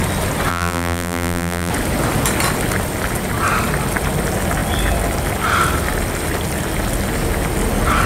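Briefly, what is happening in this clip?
A pot of fish broth boiling hard: steady bubbling and crackling.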